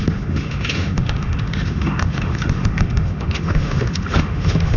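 Water lapping and sloshing against a small boat's hull at sea, a steady low wash with many small scattered clicks and two sharper knocks at the very start.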